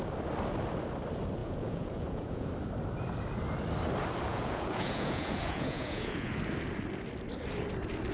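Wind rushing over the microphone of a camera carried by a paraglider pilot in flight: a loud, steady rush of airflow noise.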